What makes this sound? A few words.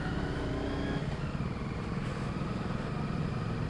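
motorcycle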